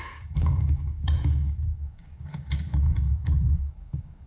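Irregular metal clicks and taps as a screwdriver pries at a retaining ring on a hoverboard's aluminium central pivot shaft, with dull knocks from the frame being handled on the workbench.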